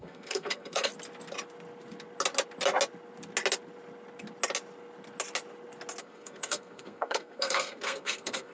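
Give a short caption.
Wera Hex-Plus Multicolour hex keys set down one after another on a wooden tabletop: an irregular string of light clicks and clacks.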